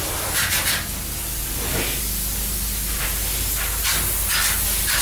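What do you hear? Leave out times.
Spray foam insulation gun hissing as foam is sprayed onto the timber studding of a narrowboat hull, over a steady low hum.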